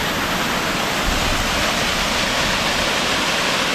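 Mountain stream pouring over rocks and down small waterfalls into a pool: a steady rush of falling white water.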